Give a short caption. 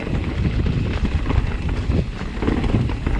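Mountain bike riding down a rough trail: tyres rumbling over the ground and the bike rattling over bumps, with wind on the microphone.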